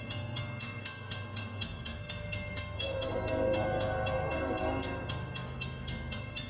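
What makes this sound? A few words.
crossing bell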